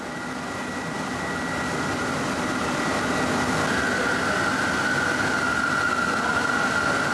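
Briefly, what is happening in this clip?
Underfloor wheel lathe turning a steam locomotive's leading-axle wheels to re-profile flanges that had worn too sharp.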